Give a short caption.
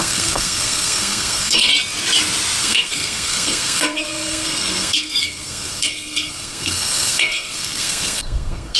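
Sliced smoked sausage sizzling as it fries in a wide kazan, stirred with a spatula that scrapes and clicks against the pan.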